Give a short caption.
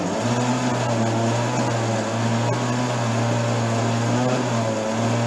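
Countertop glass-jar blender running steadily, pureeing boiled carrots in their cooking water into smooth baby food, with a few brief dips in the motor's hum.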